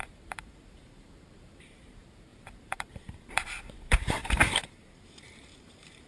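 Footsteps on dry leaf litter and twigs on a steep forest slope: a few light clicks near the start, then a loud burst of crunching and rustling about three to four and a half seconds in.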